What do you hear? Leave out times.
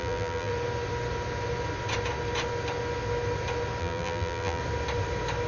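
5.25-inch 360K floppy drive of an 8088 XT-clone PC reading the MS-DOS boot disk: irregular head-stepping clicks over a steady hum. The clicks come singly and in small groups.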